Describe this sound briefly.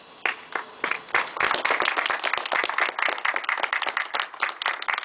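A small group of people applauding by hand.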